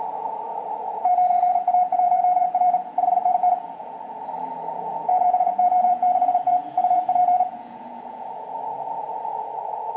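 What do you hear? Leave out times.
Morse code (CW) received on an ICOM IC-7000 HF transceiver on the 15 m band.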